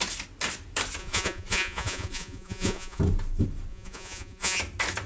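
A deck of tarot cards being shuffled by hand, overhand style: a quick run of soft card slaps and flicks, about three a second.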